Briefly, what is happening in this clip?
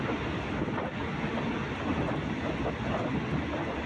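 Thai passenger train running at speed, heard from an open carriage window: a steady rumbling rush with the wheels clacking over the rails.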